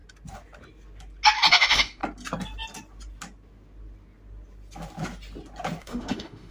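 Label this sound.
parrot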